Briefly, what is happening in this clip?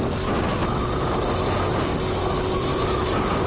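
TVS Jupiter scooter on the move: steady wind rush on the microphone mixed with the scooter's engine and road noise.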